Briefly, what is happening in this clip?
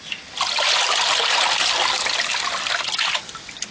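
Rice being washed by hand in a plastic bowl sitting in a metal basin of water: splashing and swishing as the grains are rubbed, and cloudy rinse water poured off through the fingers. The sound comes in three spells with short pauses between.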